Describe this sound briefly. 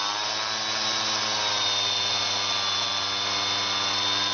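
Angle grinder running with a steady whine, trimming down a rubber truck bump stop.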